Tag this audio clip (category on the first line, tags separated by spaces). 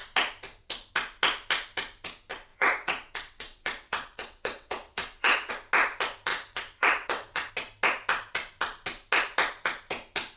Sound effects > Human sounds and actions
Applaud Applauding Applause AV2 clap clapping FR-AV2 individual indoor NT5 person Rode solo Solo-crowd Tascam XY